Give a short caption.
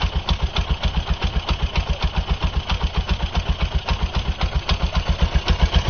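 Freshly rebuilt Bajaj RE auto-rickshaw single-cylinder four-stroke petrol engine running on its first start after reassembly.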